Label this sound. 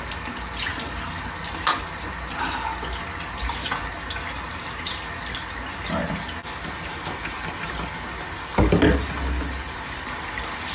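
faucet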